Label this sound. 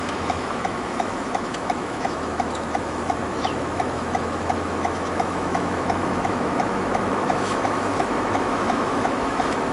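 turn signal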